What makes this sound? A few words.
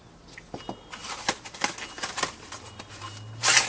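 paper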